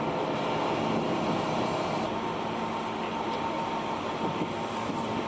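Keihan 600 series tram running on street track, heard from inside the car: a steady rumble of wheels and motors with a faint steady high tone above it.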